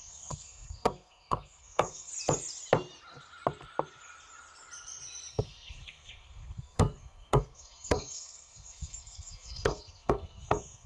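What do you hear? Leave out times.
Meat cleaver chopping raw chicken thighs on a wooden cutting board.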